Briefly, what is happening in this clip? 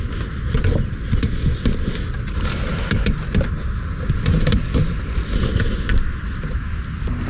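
Plastic air-conditioner exhaust ducts being pulled out of their ports in a camper window panel and handled: a series of irregular sharp knocks, clicks and scrapes.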